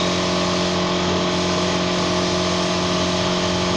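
Air-powered paint spray gun hissing steadily as it sprays, over the even hum of the compressor motor feeding it.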